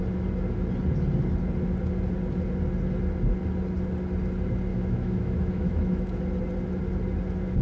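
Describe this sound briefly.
Steady low room hum, with a few faint knocks.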